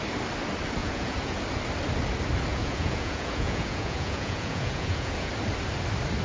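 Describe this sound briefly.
Steady rush of stream water pouring over a low concrete weir and running across its apron.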